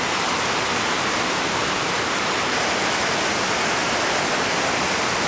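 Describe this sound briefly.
Whitewater rapid: river water rushing and churning over boulders in a steady, unbroken roar of noise.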